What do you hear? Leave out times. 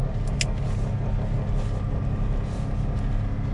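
Dodge Nitro's V6 engine running steadily under light throttle, a low drone heard from inside the cabin while the SUV is driven, with engine oil fed to it in place of gasoline.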